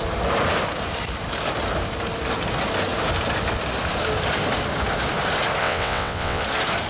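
Hydraulic excavator running while its bucket crunches and drags through the splintered wood and sheet-metal debris of a collapsed building, in a continuous dense rumble and clatter.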